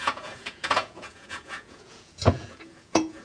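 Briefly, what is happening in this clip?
Handling sounds under a sink as a dishwasher drain hose is pulled off the garbage disposal's inlet: irregular sharp knocks and rubbing of the hose against the pipes and the catch jar.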